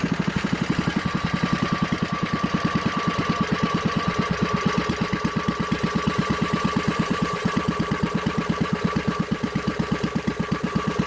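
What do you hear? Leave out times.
W 239 engine running fast and even.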